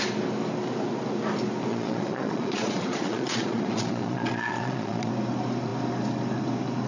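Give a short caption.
Scattered clicks and clinks of a spoon and ceramic cup and plate being handled, some with a short ring, over a steady low hum.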